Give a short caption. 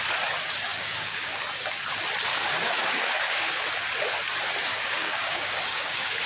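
Steady rush of flowing river water, swelling and easing slightly.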